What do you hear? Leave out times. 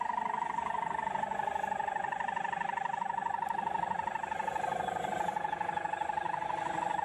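Sendaren, the hummer strung on a traditional Javanese kite, droning loudly in the wind.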